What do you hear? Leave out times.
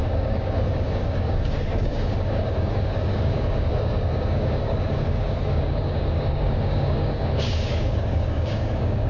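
Volvo B9TL double-decker bus's diesel engine working hard at road speed, heard from inside the passenger cabin as a loud, steady low drone.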